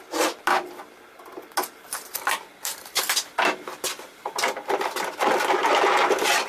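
Workshop handling noises: a string of light clicks and knocks, then the wooden tabletop sliding and scraping across the table saw's metal top for about a second near the end, finished by a knock.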